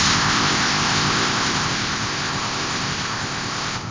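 Steady, even rushing of Iguazu Falls, a large waterfall.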